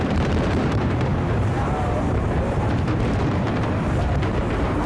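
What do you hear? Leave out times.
Fireworks finale barrage: aerial shells bursting and crackling in rapid succession, the booms running together into one continuous loud rumble with no gaps.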